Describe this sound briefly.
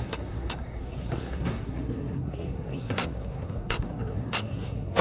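Electric radio-controlled car, a Team Associated DR10 running on 3S power, driving on a dirt track: a steady motor and tyre noise on dirt, with occasional sharp knocks from bumps.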